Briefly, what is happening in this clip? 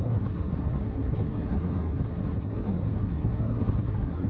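Steady cabin noise of the Shanghai maglev train running at speed: an even low rush and rumble with no wheel-on-rail clatter.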